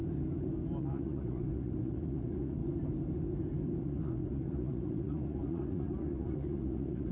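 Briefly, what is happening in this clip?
Steady low cabin drone of a Boeing 737-800 on approach, the engine and airflow noise heard from inside the cabin at a window seat behind the wing.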